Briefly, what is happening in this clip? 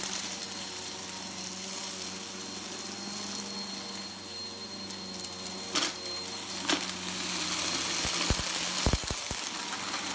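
Bissell upright vacuum cleaner running steadily with a constant motor whine, crackling and clicking sharply many times as crunchy debris is sucked up off the carpet.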